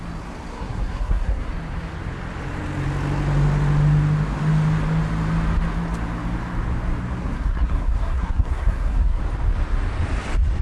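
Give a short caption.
Urban street traffic.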